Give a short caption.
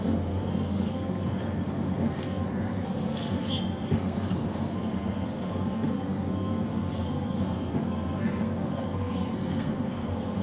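Steady background hiss and hum under a faint, evenly repeating high chirping like an insect's. A few faint clicks come from scissors cutting thick paper.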